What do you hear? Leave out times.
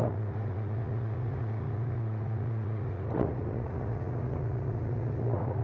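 Small outboard motor pushing an inflatable boat, running at a steady speed with a constant low hum.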